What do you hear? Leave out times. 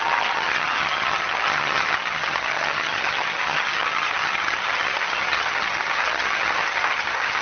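Large audience applauding steadily, a long unbroken clapping.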